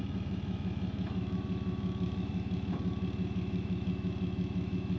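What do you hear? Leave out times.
Truck engine idling steadily, with a couple of light clicks.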